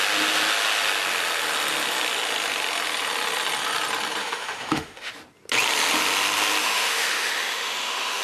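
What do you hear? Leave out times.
Jigsaw cutting through the small tabs that hold CNC-cut MDF letters in their sheet.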